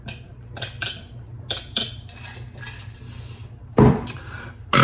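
Drinking from a metal can: faint sips and mouth sounds, then the can is set down on the table with one loud knock about four seconds in. A short vocal 'ah' follows near the end.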